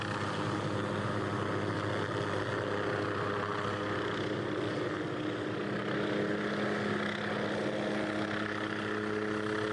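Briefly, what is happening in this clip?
MD 500 light helicopter flying low overhead: the steady drone of its turbine and main rotor, with a constant low hum and higher tones that shift a little as it moves.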